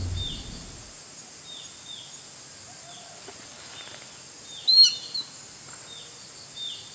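Lakeside wetland ambience: a steady high insect drone runs under a string of short, repeated chirps, and one louder bird call comes a little past halfway.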